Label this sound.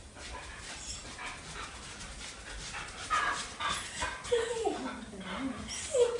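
dog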